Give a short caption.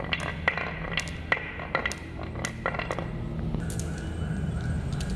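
Glass marbles rolling down a carved wooden zigzag track and clinking into the row of marbles stopped at the bottom, many sharp clicks and pings one after another.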